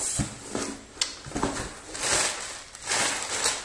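Cardboard packaging being handled and opened: a few sharp clicks and knocks of the box flap, then spells of rustling and crinkling from the cardboard, the paper sheet and the plastic bags inside.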